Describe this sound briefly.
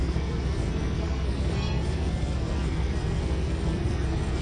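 Boat engine running steadily under way, with the rush of water from the wake.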